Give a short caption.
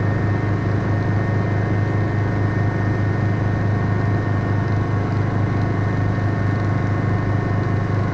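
Steady in-cabin drone of a Schweizer 300C helicopter in flight.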